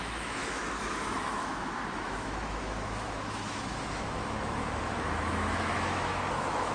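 Road traffic: a steady hum of cars on nearby streets, swelling as a vehicle goes by about four and a half to six and a half seconds in.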